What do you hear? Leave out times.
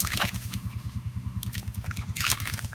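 Muddy water trickling and dripping in a shallow, nearly drained pool, with scattered small splashes and ticks over a steady low hum.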